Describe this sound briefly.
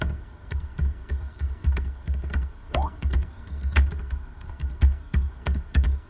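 Typing on a computer keyboard: a continuous, irregular run of key clicks in quick bursts with short pauses, each stroke carrying a dull low thud.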